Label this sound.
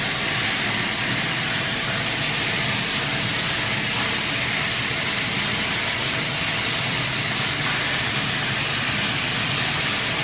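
hiss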